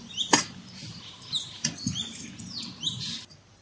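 Plastic rice paddle mixing rice in a stainless steel bowl, squeaking and scraping against the metal in short high chirps, with a couple of light knocks on the bowl.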